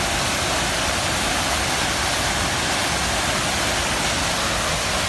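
Whitewater rapids of a mountain river rushing over rocks, a steady, even rush of water.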